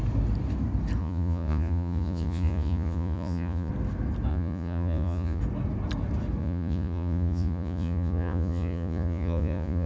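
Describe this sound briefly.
Cabin noise inside a CRH380A high-speed train running at about 140 km/h: a steady low rumble from the wheels and track.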